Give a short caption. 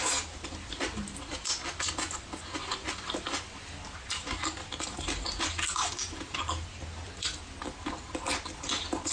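Chewing and wet mouth sounds of someone eating braised pork ribs and green peppers, with chopsticks clicking against a ceramic bowl now and then.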